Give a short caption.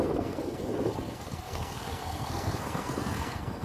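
Wind rushing over the microphone, with engine and tyre noise from a vehicle driving along a road.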